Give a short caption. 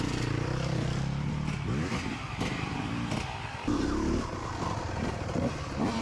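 Off-road dirt bike engine heard close up from on the bike, revving up and down over and over with the throttle as it is ridden along a rough trail.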